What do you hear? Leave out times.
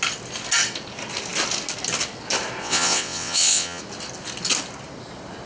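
A steel crucible and tongs being set down on gravel after the pour: a string of sharp metallic clinks and clatters mixed with crunching gravel.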